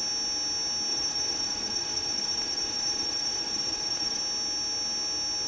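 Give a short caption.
Pilatus PC-12's Pratt & Whitney PT6A turboprop engine and propeller running steadily, heard inside the cockpit as an even drone with a high whine.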